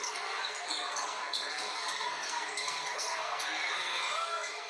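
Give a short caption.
Basketball bouncing on a hardwood gym floor during a game, over the talk and shouting of a crowd packed along the court.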